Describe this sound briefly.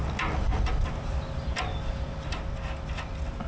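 A handful of light, separate clicks and ticks of a hand tool against the copper tubing and fittings of an evaporator coil, over a steady low rumble.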